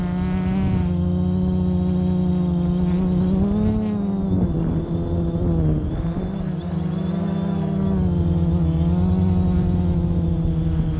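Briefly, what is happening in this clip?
Quadcopter drone's electric motors and propellers humming steadily, heard close up from the drone's own camera.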